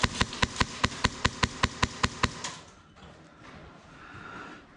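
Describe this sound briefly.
Bursts of rapid full-auto airsoft gunfire, each shot a sharp crack in quick even succession.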